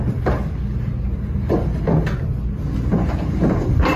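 Irregular short knocks and bumps from sectional couch pieces being lifted and shifted on a tile floor, the loudest a little after three and a half seconds in.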